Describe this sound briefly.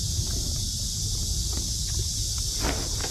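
A steady, high-pitched insect chorus, with a low rumble and a few faint clicks underneath.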